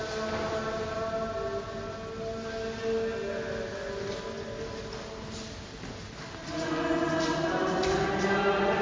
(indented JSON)
{
  "date": "2010-09-11 19:30:00",
  "description": "Chanting in the Église Saint-Gervais-Saint-Protais, Paris. Binaural recording.",
  "latitude": "48.86",
  "longitude": "2.35",
  "altitude": "39",
  "timezone": "Europe/Paris"
}